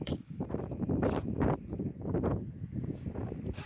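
Handling and rustling noise with several sharp clicks, as a gloved hand works a plastic water filler cap and lifts the hinged plastic flap of an exterior socket housing. The last click comes near the end, as the flap opens.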